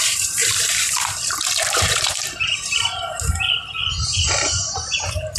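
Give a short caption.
Sand-cement lumps being crumbled by hand over a tub of cement water: irregular gritty crunching and crackling, with splashes and drips as the wet pieces fall into the water.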